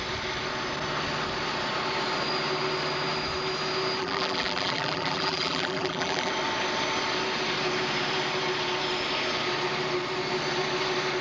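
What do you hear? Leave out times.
Several CSX diesel-electric locomotives running under load. There is a steady, loud engine drone with a constant high whine over it, mixed with wheel and rail noise.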